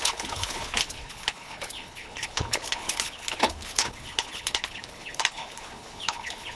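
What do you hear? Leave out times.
Thin split-bamboo strips rustling and clicking irregularly as they are woven by hand into a hat crown.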